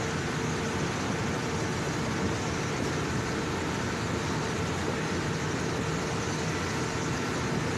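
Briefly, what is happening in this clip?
Loud, steady machinery noise of an aluminium ingot casting line, with a constant mid-pitched hum running through it.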